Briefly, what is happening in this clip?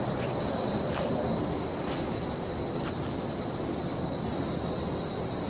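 Outdoor street ambience: a steady wash of distant traffic rumble with a thin, steady high-pitched drone over it, and a few faint ticks.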